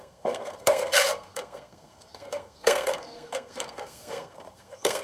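A knife blade cutting and tearing through the thin tin-plate top of a large square cooking-oil tin: harsh metal scraping and crunching in three spells, with the tin ringing faintly between them.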